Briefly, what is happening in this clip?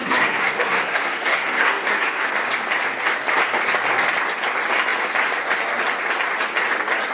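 Audience applauding: many hands clapping in a dense, steady patter that keeps going without a break.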